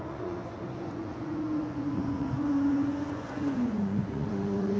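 A motor engine running with a steady hum, its pitch dropping sharply about three and a half seconds in and then holding steady.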